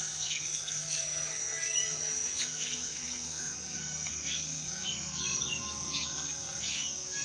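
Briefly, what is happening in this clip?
Tropical rainforest chorus.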